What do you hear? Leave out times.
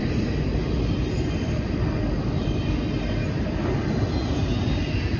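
Double-stack intermodal well cars of a long freight train rolling past: a steady rumble of steel wheels on the rails.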